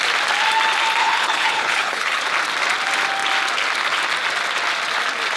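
Theatre audience and cast applauding together, steady dense clapping that eases off slightly toward the end.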